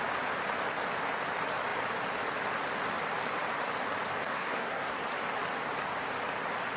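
Large audience applauding steadily in a concert hall.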